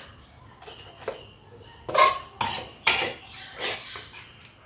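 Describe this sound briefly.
A wooden spatula scraping and knocking against an aluminium pan as cooked food is scooped out into a plastic bowl.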